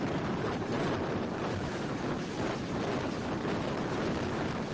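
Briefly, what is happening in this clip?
Loud, steady rush of wind buffeting the microphone, mixed with the running noise of a passenger train's coach wheels on the track, at about 112 km/h.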